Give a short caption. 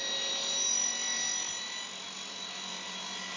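Bosch GTS table saw running as its blade is raised up through a new zero-clearance insert, cutting the blade slot in it. A steady high whine, the pitch dipping briefly a couple of times as the blade bites into the insert.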